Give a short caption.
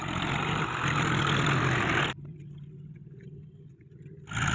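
Farm tractor engine running, the sound cutting in and out abruptly several times.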